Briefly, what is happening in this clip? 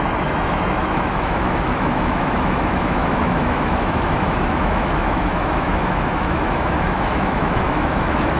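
Added street-traffic ambience: a steady rumble of vehicle traffic.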